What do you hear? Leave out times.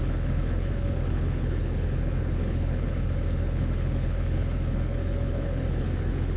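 Tractor's diesel engine idling steadily with a deep, even hum, heard close up at the rear wheel.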